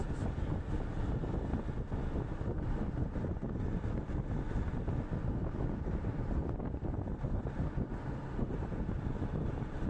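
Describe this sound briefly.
Steady road and wind noise from a moving vehicle, heard from inside it, with most of the sound low down and no change in level.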